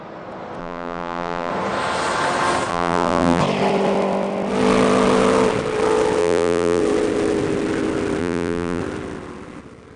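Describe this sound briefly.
BMW M3 E90 Filin Edition's V8 launching hard and accelerating at full throttle, the engine note climbing and dropping back at each gear change. Later the same engine is heard from further down the track, building again and sweeping past at high speed.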